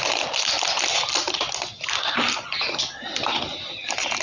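Plastic chocolate-bar wrapper crinkling and crackling as it is cut open with small scissors and the bar is worked out of it. A dense run of sharp crackles fills the first two seconds, then softer, scattered rustling follows.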